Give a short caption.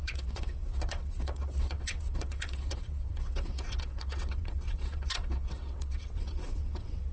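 Scattered small metallic clicks and ticks as a seat mounting bolt is turned by hand through the seat rail into its threaded hole in the floor, over a steady low rumble.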